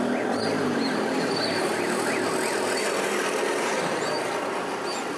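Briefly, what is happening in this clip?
City traffic heard from above the street: a motor vehicle passes.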